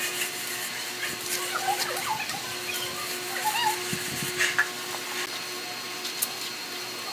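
Steel trowel scraping and tapping on wet sand-and-cement mortar, giving scattered light clicks. Under it runs a faint steady hum, with a few brief high chirps in the background.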